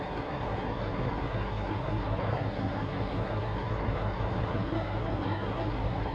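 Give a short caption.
Kumagawa Railway 'Den-en Symphony' diesel railcar idling at a standstill.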